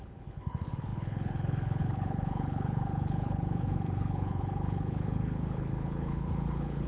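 Suzuki Smash underbone motorcycle's single-cylinder four-stroke engine running under way, picking up revs about a half to one and a half seconds in and then holding steady.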